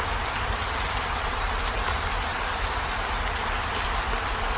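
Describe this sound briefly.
Steady, even hiss of background noise with no distinct handling sounds standing out.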